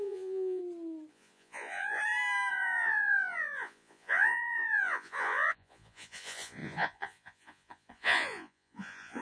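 A puppy howling: three long, drawn-out howls, the first sliding down in pitch, the next two rising and then falling. In the last few seconds, a few short yips and scuffing knocks.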